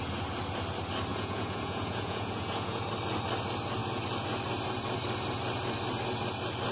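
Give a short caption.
Chevrolet Silverado 3/4-ton pickup's engine idling steadily, an engine the owner thinks is blown.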